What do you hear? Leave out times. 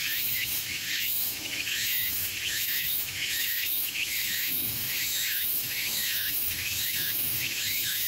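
Tsukutsukuboshi cicadas (Meimuna opalifera) singing.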